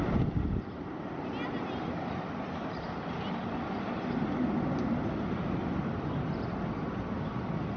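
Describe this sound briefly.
A Bolliger & Mabillard inverted roller coaster train running through its course, heard off-ride as a steady rumble.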